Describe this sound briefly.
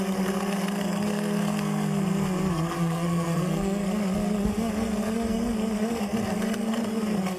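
Quadcopter's electric motors and propellers buzzing steadily, heard from a camera mounted on the craft, the pitch stepping up and down a few times as the throttle changes.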